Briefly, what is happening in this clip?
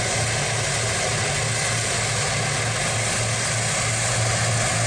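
Airbus A330 jet engines running as the airliner taxis past close by: a steady jet whine, several held tones over a rushing noise.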